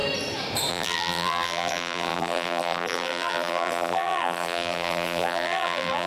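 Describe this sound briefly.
Basketball dribbling and bouncing on a hardwood gym floor during play, with players' shoes squeaking and voices calling out, all echoing in a large gym.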